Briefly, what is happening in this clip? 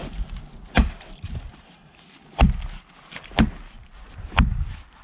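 Five hard strikes on wood.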